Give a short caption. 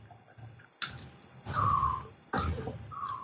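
Close-up eating sounds from hand-fed mouthfuls: chewing and lip-smacking in about five short bursts, several with a brief falling squeak.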